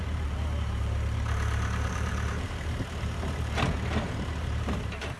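Telehandler's diesel engine running steadily with a heavy low hum, with two sharp knocks past the middle; the engine sound drops away just before the end.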